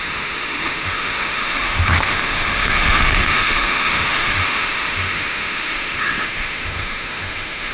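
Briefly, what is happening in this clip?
Whitewater rushing around a kayak running river rapids.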